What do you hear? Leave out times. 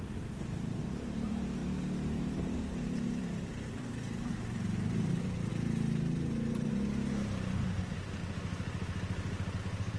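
Street traffic.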